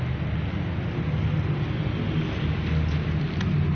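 Steady low outdoor rumble of background noise, with a single short tick about three and a half seconds in.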